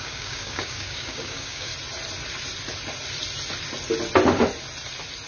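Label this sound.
frying fish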